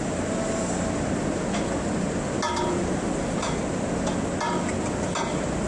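Steady rushing hiss of large barn ventilation fans, with four short, sharp ringing knocks spaced about a second apart in the second half.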